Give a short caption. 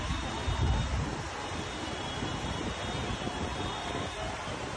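Steady noise of rain and wind.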